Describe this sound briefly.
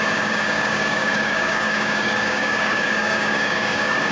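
John Deere 8100 tractor's six-cylinder diesel and a John Deere 946 MoCo discbine running steadily together while mowing hay under load, with a constant high whine and a steady low hum over the machine noise.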